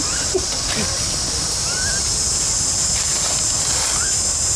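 Steady high-pitched insect chorus in the forest, with a few faint short rising chirps and a brief sharp sound about half a second in.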